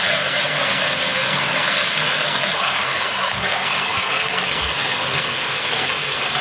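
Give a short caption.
Kitchen tap running steadily into a bowl of water in a stainless steel sink.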